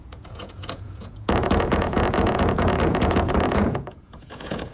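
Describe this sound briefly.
Scattered clicks and knocks of a rusty cast engine cylinder barrel and debris being handled on a workbench.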